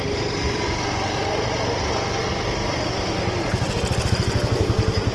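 An engine running steadily at low revs, with a rapid low throbbing that grows stronger in the second half.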